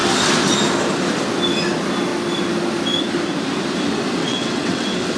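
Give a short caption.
Freight train of auto-rack cars rolling past close by, its wheels clattering over the rails with thin steady squeal tones.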